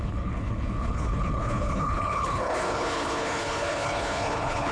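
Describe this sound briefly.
Approaching diesel freight locomotive sounding its multi-chime air horn: two long blasts, a short one and a long one, the grade-crossing signal.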